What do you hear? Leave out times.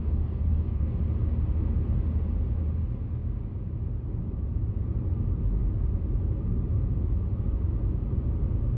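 Car driving at highway speed, heard from inside the cabin: steady tyre and road noise with a low rumble.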